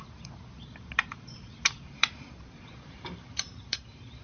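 Light, irregular metal clicks and ticks, about nine of them, as a T-handle hex key works the bolts of a motorcycle shifter shaft support, snugging each bolt a little at a time. A steady low hum runs underneath.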